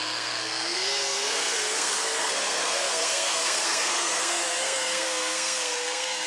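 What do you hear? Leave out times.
Pickup pulling truck's engine at full throttle, dragging a pulling sled down the track.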